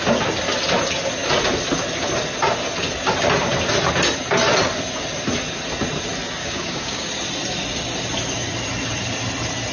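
Cooking utensil knocking and scraping against a metal pot a few times, with a louder clatter about four and a half seconds in, over a steady hiss from the steaming seafood-boil pot.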